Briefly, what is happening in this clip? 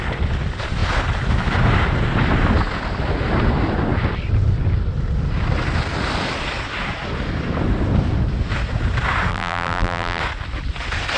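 Wind rushing over a GoPro's microphone during a downhill ski run.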